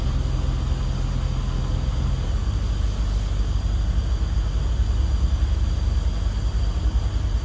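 Diesel engine of a Komatsu PC210-6 demolition excavator running steadily at low revs, with a steady low hum that stops about two and a half seconds in.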